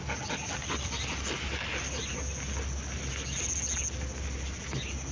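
A dog panting softly close by, with a steady high chirring of crickets behind it.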